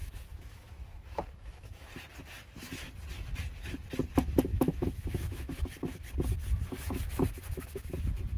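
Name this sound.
rag rubbing wood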